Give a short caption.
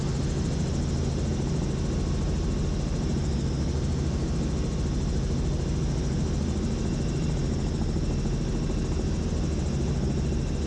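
Helicopter in flight, heard from inside the cabin: a loud, steady drone of engine and rotor with a low hum.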